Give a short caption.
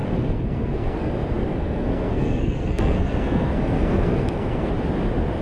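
Airflow of paragliding flight buffeting the pilot-mounted camera's microphone.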